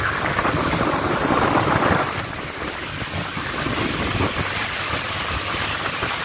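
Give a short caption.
Motorboat under way on open water.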